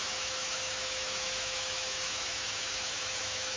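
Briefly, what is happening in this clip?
Handheld electric disinfectant fogger running with a steady motor whine and rush of air.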